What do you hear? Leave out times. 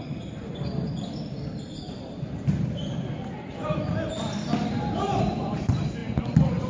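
Indoor basketball game: the ball repeatedly bouncing on a sprung wooden court, with players' indistinct shouts and calls and short high squeaks, all echoing in a large hall.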